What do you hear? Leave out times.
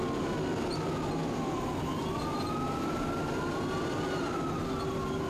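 Fire engine siren wailing, its pitch sweeping up and down over and over, heard from inside the fire engine's cab over the truck's engine and road rumble.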